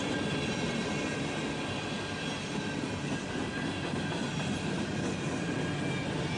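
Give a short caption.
Freight cars rolling past at close range: a steady rumble and clatter of steel wheels on the rails, with faint thin high tones from the wheels above it.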